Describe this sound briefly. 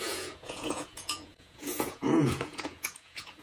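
Chopsticks clicking and scraping against plates and bowls while food is picked up and wrapped in thin pancakes.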